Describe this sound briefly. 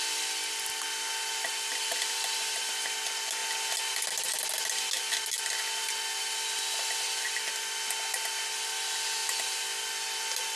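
Light metal clicks and taps as the wrist pin of a 1986 Toyota pickup's piston is driven out of its connecting rod clamped in a vise, tapped through with a socket and a plastic mallet.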